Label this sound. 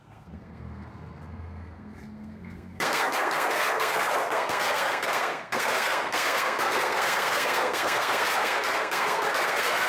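firecrackers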